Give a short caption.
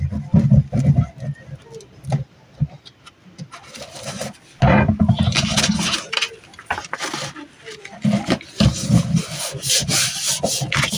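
Paper and card being handled and rubbed down by hand.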